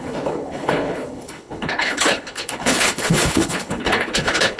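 Irregular metallic clicks, knocks and rattles of a steel fire pit table's panels, bracket and screws being handled during assembly. They start about two seconds in.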